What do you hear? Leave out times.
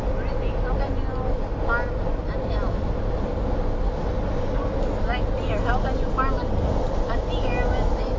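Steady road noise from a car driving at highway speed, heard from inside the cabin: a constant low rumble of engine and tyres with a steady hum. Snatches of faint voices come and go over it.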